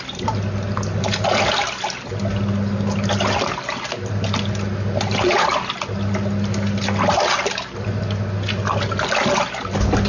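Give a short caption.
Giantex EP23113GB top-loading washing machine agitating its load in water.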